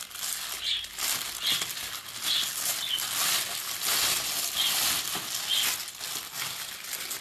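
Plastic packaging rustling and crinkling as a carpet and upholstery washing machine and its parts are handled out of the box, with short high chirps repeating about once a second.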